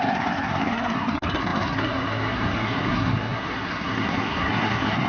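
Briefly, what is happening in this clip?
Single-cylinder diesel engines of two-wheel walking tractors running steadily as they haul loaded rice trailers.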